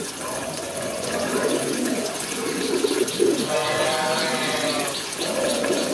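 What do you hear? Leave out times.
Pigeons cooing repeatedly, low wavering coos one after another.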